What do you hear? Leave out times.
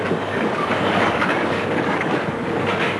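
Scrap-yard grapple crane handling a wrecked car: a dense, steady clatter and scraping of metal.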